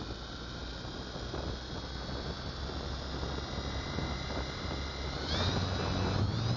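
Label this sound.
quadcopter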